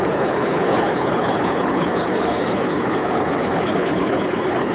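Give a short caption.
Radio-controlled scale Komatsu D65PX bulldozer crawling over soil, its metal tracks and drive giving a steady, dense clattering rattle.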